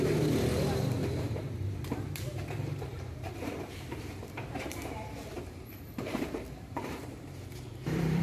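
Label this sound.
electric fan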